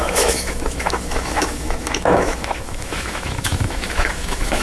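A man chewing a mouthful of fried rice with chicken, picked up close by a clip-on mic: soft chewing with small wet clicks and smacks, and a short louder mouth sound a little over two seconds in.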